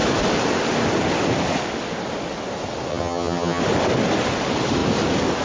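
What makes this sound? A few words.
water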